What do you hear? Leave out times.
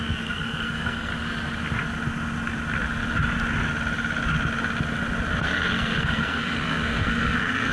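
Ambulance idling.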